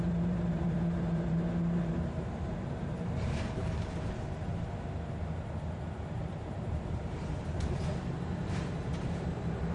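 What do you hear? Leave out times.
Scania L94UB single-deck bus heard from inside the saloon while driving.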